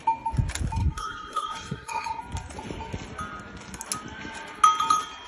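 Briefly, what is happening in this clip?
Metal neck bells on camels clanking in quick irregular runs as the animals move their heads, ringing at two pitches, one a little higher than the other. Low rumbling noise comes and goes underneath.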